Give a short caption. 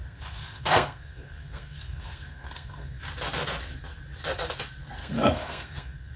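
Sparse kitchen handling noises over a faint steady hum.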